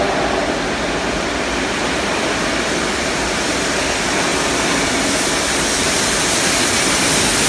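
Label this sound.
steam train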